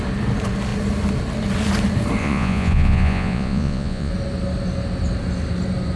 This recording was performed on the traditional lands of the Anishinaabe and Haudenosaunee people.
Recorded on iPhone.
I sat on the grass on Lake Ontario and laid my phone there too. I heard the sound of crickets, the sound of waves. I think there was some sort of foghorn or siren in the distance, probably from the other side of the lake. I walk along this park quite a bit, but I usually tune out with earphones as I walk. There are many people who run or bike along the path as well. It was refreshing to take the earphones out and hear what I have been surrounded by.